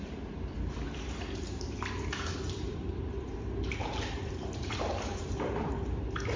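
Water splashing in a series of short splashes as a hand scoops it from a plastic basin and pours it over a baby monkey during a bath.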